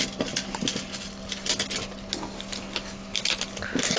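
Light clicks and taps of hard plastic toy-capsule parts being handled, then a quick cluster of crinkles from foil packets being handled near the end.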